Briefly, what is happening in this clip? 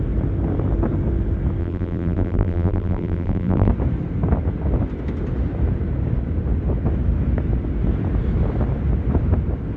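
Honda PCX 160 scooter's single-cylinder engine pulling away and accelerating.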